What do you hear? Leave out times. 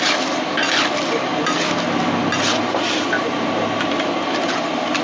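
A metal scraper stirring and scraping thick sugar syrup in a stainless steel bowl set in a water bath to cool it, with many sharp metal-on-metal scrapes and clicks over a steady hum.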